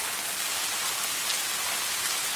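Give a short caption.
Steady rain falling, an even hiss of many drops.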